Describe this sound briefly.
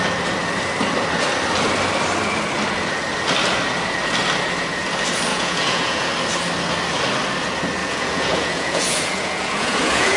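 CCC front-loader garbage truck running.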